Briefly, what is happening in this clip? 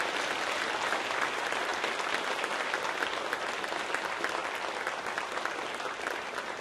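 Audience applause: a few scattered claps.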